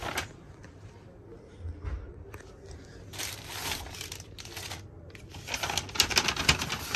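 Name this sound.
paper rustling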